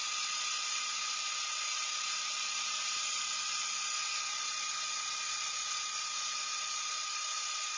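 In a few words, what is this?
milling machine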